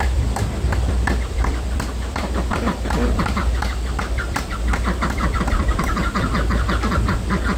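Animal calls: a long run of short, sharp notes, a few a second at first and then quicker, stopping near the end.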